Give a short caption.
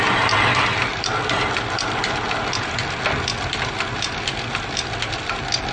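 Small metal lathe running while the cutting tool turns down the Morse taper shank of a drill bit.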